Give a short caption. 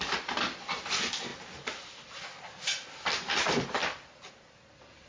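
Crinkling and rustling of a large woven plastic IKEA shopping bag as boxed items are pulled out of it, with light knocks of cardboard boxes set down on a table.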